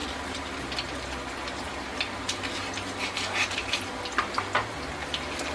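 Salami slices sizzling in oil in a frying pan: a steady hiss with small scattered pops. Near the end come a few sharper clicks and crackles from the plastic cheese packaging being handled.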